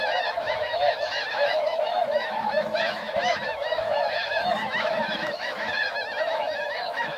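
A large flock of snow geese calling overhead: a dense, unbroken din of many short, high-pitched calls overlapping.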